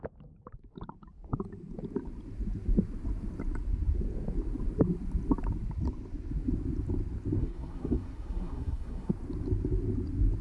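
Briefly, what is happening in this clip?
Stream water heard from below the surface by a camera held underwater: a muffled low rumble and gurgle of the current with scattered clicks.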